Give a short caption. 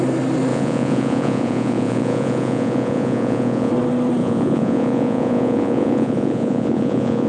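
Piaggio Zip 50 scooter engine running flat out at steady revs on the racetrack, heard close from the onboard camera.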